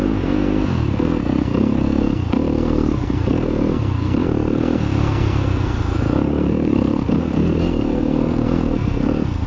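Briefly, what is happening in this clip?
Yamaha YZ250FX dirt bike's four-stroke single-cylinder engine running on the trail, its pitch rising and falling again and again as the throttle is opened and closed.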